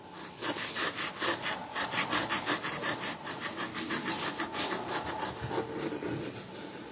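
A pen scratching on paper in quick back-and-forth strokes, about five or six a second, as a drawing is filled in; the strokes start about half a second in and thin out near the end.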